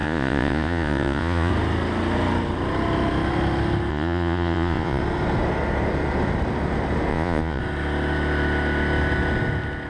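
After a brief silence, a 2017 Yamaha Grizzly 700 ATV's single-cylinder engine runs steadily as it rides along a road. About nine and a half seconds in it eases off to a slower, pulsing run as the ATV slows.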